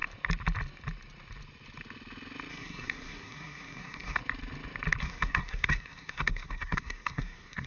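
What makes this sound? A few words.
dirt bike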